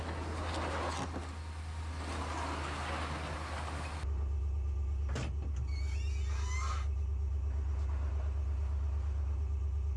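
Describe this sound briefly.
A short horn chirp.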